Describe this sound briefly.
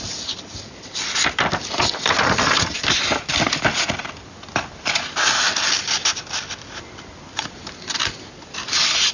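A square sheet of origami paper being folded and creased by hand: irregular rustling, sliding and sharp creasing strokes as fingers run along the folds.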